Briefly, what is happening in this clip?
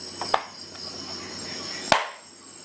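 Metal guide rods of a Lansky sharpening kit being handled in their plastic case: scattered sharp clicks and clacks as rods knock against each other and snap into the case's slots, over a steady high-pitched trill.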